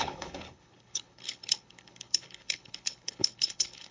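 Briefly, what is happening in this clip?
Hands handling a motorcycle rear shock absorber, its coil spring and a nylon rope tied round it: scattered light clicks, taps and rattles of metal, with a few louder knocks.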